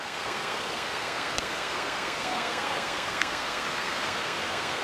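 Steady outdoor background hiss with no train passing, and two faint clicks, one about one and a half seconds in and another about three and a half seconds in.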